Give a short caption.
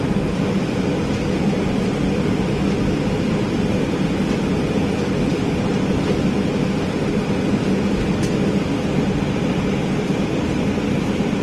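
Cabin noise inside a Boeing 737-800: a steady low drone from its CFM56-7B turbofan engines at low power on the ground, with a few faint clicks.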